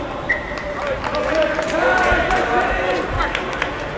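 Rugby players' shouts and calls on the pitch around a ruck, indistinct and overlapping, with a short high steady tone about half a second in.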